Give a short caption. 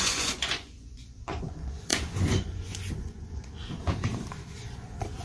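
Handling sounds at a desk.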